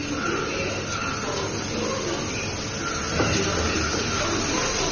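Bitter gourd pakoda deep-frying in hot oil in a steel kadai: a steady sizzling hiss as more batter-coated slices are dropped into the bubbling oil.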